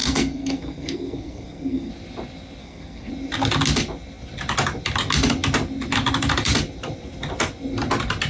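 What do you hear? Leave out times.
Typing on a computer keyboard: quick runs of key clicks in bursts.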